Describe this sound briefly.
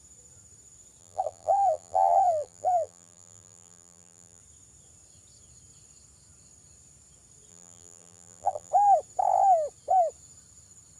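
Spotted dove (tekukur) cooing.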